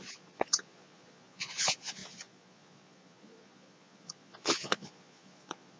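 Short bursts of rustling and crinkling as a skein of yarn and its label or packaging are handled, with quiet gaps between and a couple of single light ticks near the end.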